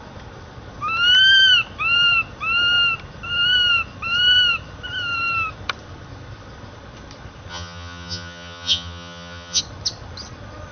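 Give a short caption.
Infant macaque giving short, very high squeaking chirps in irregular clusters.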